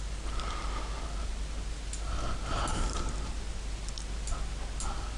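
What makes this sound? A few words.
computer mouse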